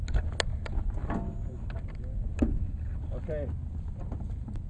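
Wind buffeting the microphone with a steady low rumble, broken by a few sharp clicks and knocks of handled metal parts.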